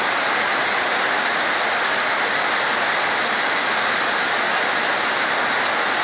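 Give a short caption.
Steady heavy rain falling on palm fronds and tree foliage, an even unbroken hiss.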